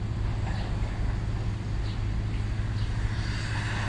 Grenzallee, Neukölln, Berlin - under bridge
under the bridge at Grenzallee, Neukölln. sounds from the nearby scrapyard, a ship is loaded with scrap metal.
(Sony PCM D50, DPA4060)
Deutschland, European Union, 30 May 2013, 15:10